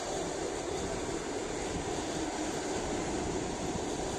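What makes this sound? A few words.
passenger train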